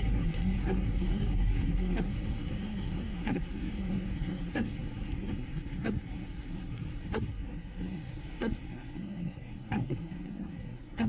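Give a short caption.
Inside a car's cabin in the rain.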